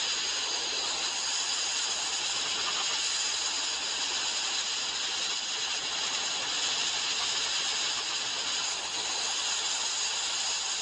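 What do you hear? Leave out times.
Abrasive blasting of steel plate: a steady, loud, unbroken hiss of air and grit from the blast nozzle.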